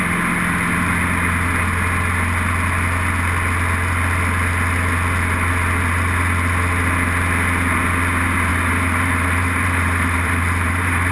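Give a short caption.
Light airplane's engine and propeller droning steadily, heard inside the cockpit.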